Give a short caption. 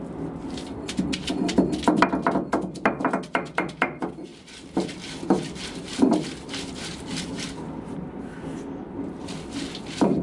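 Stone roller of a flat Kerala grinding stone (ammikkallu) crushing and grinding shallots, garlic and grated coconut into a paste: quick runs of crunching knocks and scraping of stone on stone, in bursts with quieter spells between them.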